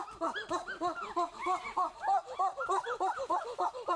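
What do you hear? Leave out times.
A flock of domestic turkeys calling.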